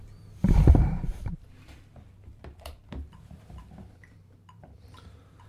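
A sharp knock at the very start, a loud low rumbling rustle from about a half to one and a half seconds in, then scattered small clicks and taps.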